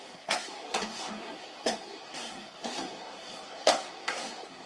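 A metal spoon stirring chopped mango pickle in a plastic basin: a handful of irregular knocks and scrapes of the spoon against the basin, the loudest about four seconds in.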